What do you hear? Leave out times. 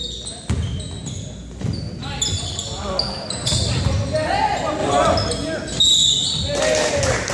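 Basketball game noise in an echoing gym: sneakers squeaking on the hardwood court, the ball bouncing and players calling out.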